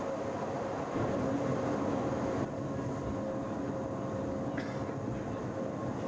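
Pilatus Railway cogwheel railcar climbing the rack, heard from inside the car: a steady, loud running rumble with a constant whine, louder for a second and a half or so near the start.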